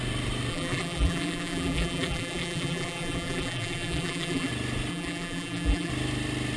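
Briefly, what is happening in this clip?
Dirt bike engine running steadily at low revs, close to the microphone.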